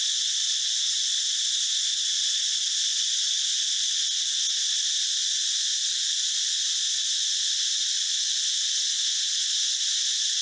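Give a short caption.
Cicadas calling: a loud, steady, high-pitched buzz that holds without a break.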